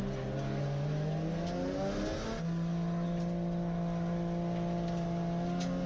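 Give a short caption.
Inside the cabin of a drifting Toyota Mark II (JZX100): the engine runs hard.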